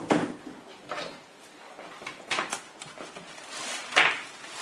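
Styrofoam packing and the plastic bag around a boxed printer being handled: irregular knocks and rustles, the loudest just after the start and about four seconds in.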